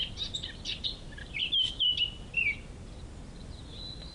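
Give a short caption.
Eurasian blackcap singing.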